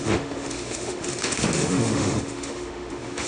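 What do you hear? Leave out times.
Blue plastic protective film being peeled and pulled off the face of an acrylic print, the plastic crinkling, with a few sharp crackles as it comes away.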